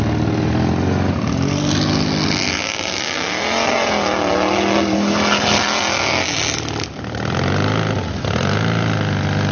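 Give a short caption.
Lifted pickup mud truck's engine revving hard again and again, its pitch climbing and dropping several times, while the tyres churn and splash through muddy water.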